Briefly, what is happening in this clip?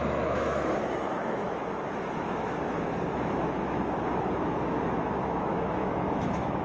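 Cattle semi-truck's diesel engine running, its note rising and falling as it travels.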